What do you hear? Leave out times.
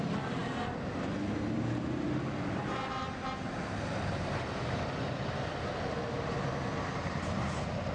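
Heavy diesel trucks driving out one after another, engines running as they pull past. Horns sound over them.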